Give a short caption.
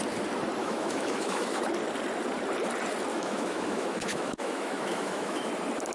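Shallow river current running over a cobble riffle around wading legs: a steady rush of water, with a few faint clicks.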